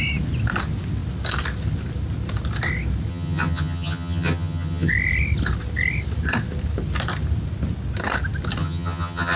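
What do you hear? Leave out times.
Caged quail pecking at kale leaves and the cage floor: faint, irregular soft clicks, with a few brief, faint chirps scattered through.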